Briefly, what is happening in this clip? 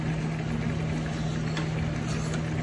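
Steady low electric hum of a portable countertop cooktop heating a simmering pan, with a few faint clicks.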